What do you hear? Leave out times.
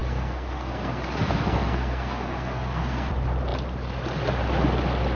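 Small waves of Lake Superior lapping and washing over sand and flat rock slabs at the water's edge, with a low rumble of wind on the microphone.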